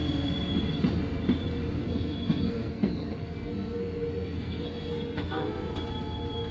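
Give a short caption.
Amtrak GE Genesis P42DC diesel locomotive and its passenger cars rolling past at low speed.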